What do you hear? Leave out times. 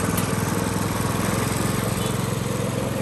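Sugarcane juice crusher running steadily. Its motor turns the flywheel and rollers as cane stalks are fed through and crushed.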